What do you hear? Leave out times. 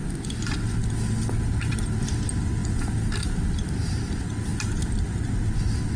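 Footsteps through forest undergrowth: scattered twig snaps and rustling over a low rumble on the microphone.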